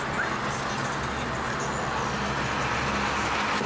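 Steady low vehicle rumble and hiss heard from inside a car with the door open, with a few light clicks near the start as the dashboard controls are handled and another near the end.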